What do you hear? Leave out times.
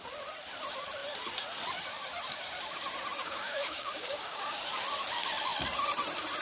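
Electric motors and gear drivetrains of two Axial SCX10 RC crawlers with Holmes Hobbies motors whining as they crawl.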